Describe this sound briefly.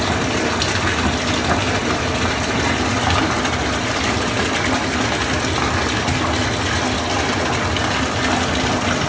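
Bathtub tap running steadily into a tub of water.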